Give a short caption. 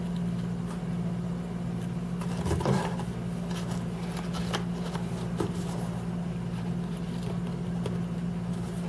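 A steady low hum in the background, with a few soft taps and rustles from hands pressing and fitting EVA foam pieces onto a doll head.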